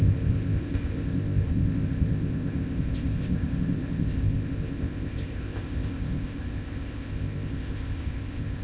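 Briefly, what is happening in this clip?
Low running rumble of a diesel multiple unit heard from its driver's cab, slowly fading.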